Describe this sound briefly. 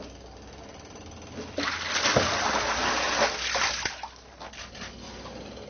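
A broken boat-hook pole knocking as it rams a towel into a leaking through-hull hole in a yacht's flooded bilge, a few sharp knocks.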